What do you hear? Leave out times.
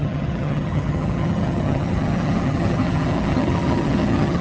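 Diesel engines of a LiuGong crawler excavator and a JCB backhoe loader working: a steady engine note that shifts as the machines load.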